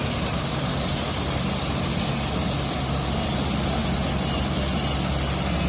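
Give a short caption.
John Deere 5310 tractor's three-cylinder diesel engine running steadily under harvesting load, with the mounted maize harvester's cutting and threshing machinery adding a dense, even rushing noise over the engine hum.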